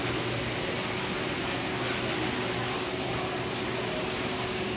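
Overhead-drive sheep-shearing handpiece running as it cuts through a sheep's fleece: a steady mechanical hum.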